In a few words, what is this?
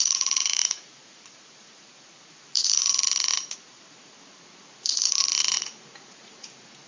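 comb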